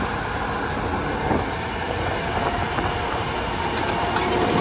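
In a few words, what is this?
diesel engine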